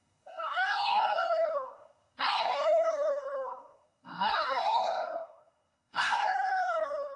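Miniature poodle howling when left alone at a closed door: four drawn-out howls in a row, each starting higher and sliding down in pitch.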